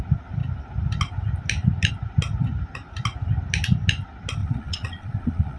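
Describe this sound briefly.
A plastic spoon scraping and knocking against a stainless steel bowl as food is pushed out onto a plate.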